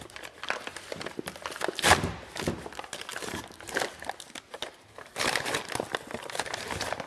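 Brown wrapping paper crinkling and rustling in the hands as a packaged part is unwrapped. It goes in fits and starts, with the loudest crackle about two seconds in and steady crinkling again near the end.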